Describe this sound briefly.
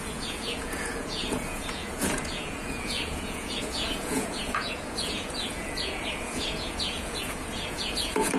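Lahmacun cooking in a frying pan: a steady sizzle with light crackling.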